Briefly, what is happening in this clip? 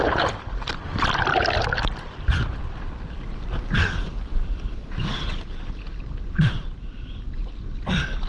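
Seawater splashing and rushing around a surfboard in breaking surf, with a steady low rumble of wind buffeting the microphone.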